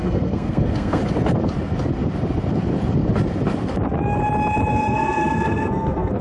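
Steady rumble of a steam-hauled passenger train running along the track, with wind on the microphone at the carriage window. About three and a half seconds in, the GWR 4200 Class 2-8-0T tank locomotive's whistle sounds one steady high note for about two seconds.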